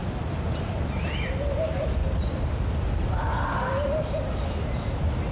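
Assorted birds calling: short chirps and whistles at several different pitches, with a harsher call about three and a half seconds in, over a steady low background noise.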